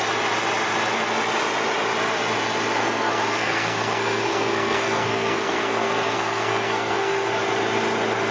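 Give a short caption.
Diesel tractor engines of a Mahindra Arjun 605 and a Swaraj 855 revved up to full throttle and held there at a steady pitch as they pull against each other in a tug-of-war, the engines straining under heavy load.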